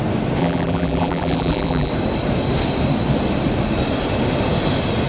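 Subway train running, heard from inside the car: a loud steady rumble. A thin, steady high-pitched squeal comes in about a second in and holds.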